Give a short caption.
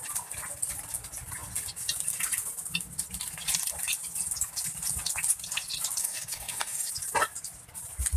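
Hot oil sizzling and crackling in a wok over a wood fire as fried banana pulp drains in a wire strainer, with light clicks and scrapes of a spatula against the strainer.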